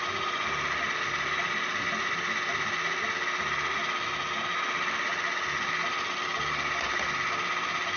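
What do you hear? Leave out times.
KitchenAid electric hand mixer running steadily on high, its beaters whipping heavy cream in a bowl as the cream thickens.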